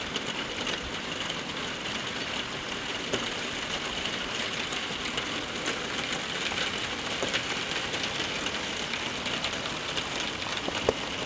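Steady outdoor hiss on the camera microphone, scattered with many faint irregular ticks and clicks.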